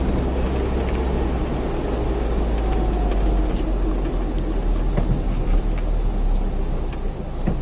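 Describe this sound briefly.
Cabin noise of a Citroën XM on the move: a steady low engine drone and road noise.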